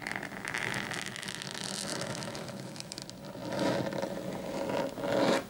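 Fingernails scratching a flat mat-like surface: a fast run of short scratching strokes, then a slower scrape that swells and stops suddenly near the end.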